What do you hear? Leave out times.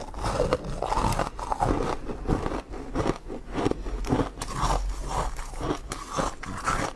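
A person biting and crunching through a cluster of frozen ice balls, close to the microphone: dense crackling crunches one after another without a pause.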